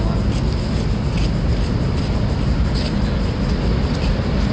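Steady low rumbling noise, with light rubbing and ticking sounds scattered through it.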